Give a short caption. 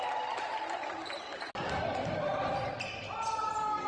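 Basketball game sounds in a gym: the ball bouncing on the court amid indistinct shouting from players and spectators.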